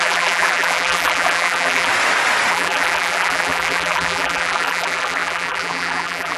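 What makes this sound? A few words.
crowd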